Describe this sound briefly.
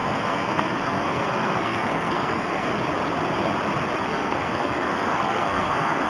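Shallow rocky stream running steadily: an even, unbroken wash of flowing water.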